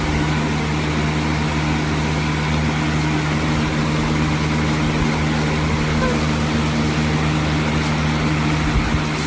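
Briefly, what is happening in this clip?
Steady low machine hum with a faint hiss behind it, unchanging.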